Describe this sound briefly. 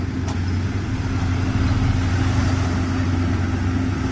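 Komatsu D51PX bulldozer's diesel engine running steadily, with a few sharp clanks.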